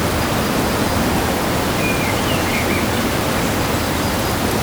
Las Tourasses, Gabre, France - Near Gîte Barané
Birds, wind, water, bee, Zoom H6